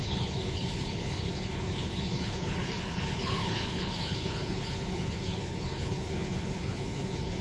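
Street ambience: a steady low rumble of traffic with faint, short bird chirps scattered through it.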